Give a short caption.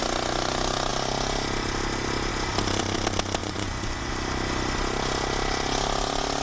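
Suzuki DR650's single-cylinder four-stroke engine running through a Lexx MXe slip-on exhaust with the spark arrestor in, under way on the road.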